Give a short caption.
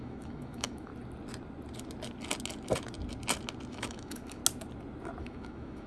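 A cat eating dry kibble from a bowl.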